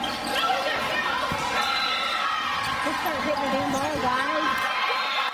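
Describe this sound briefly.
Indoor volleyball rallies in a large gym: the ball being struck and bouncing, amid a constant mix of players' and spectators' voices calling out, with the echo of the hall.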